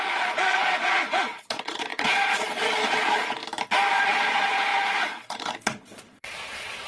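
Immersion blender running in a bowl of tomato sauce, its motor whirring as the blade purées the liquid. It cuts out briefly twice and stops about five and a half seconds in.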